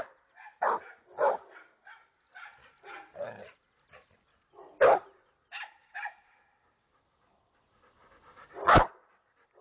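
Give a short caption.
American Staffordshire terrier barking at an unfamiliar cable spool on the lawn. The barks are sharp and come singly or in quick pairs.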